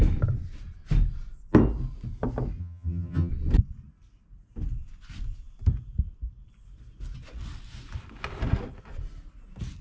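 Handling sounds as the domed plastic cover of a jet ski trim motor housing is worked loose, lifted off and set down on a wooden workbench: a string of knocks and clicks with some rubbing between, the sharpest knock about one and a half seconds in.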